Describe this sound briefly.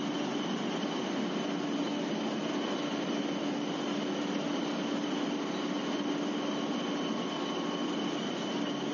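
Cotton waste recycling machinery running: electric motors, a duct blower and belt-driven rollers make a loud, steady whir with a constant high whine and a lower hum that comes and goes.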